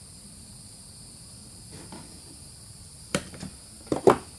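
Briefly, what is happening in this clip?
Scattered sharp clicks and taps, about a dozen spread irregularly over a faint steady hiss, from hands working a rubber valve cover gasket into the groove of a plastic valve cover and handling diagonal cutters on a wooden bench.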